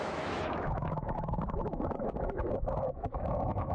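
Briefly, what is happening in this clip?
River current heard through an action camera held underwater: a loud, muffled rushing and gurgling with the treble gone.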